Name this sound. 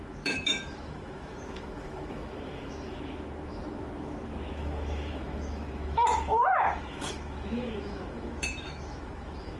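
spoon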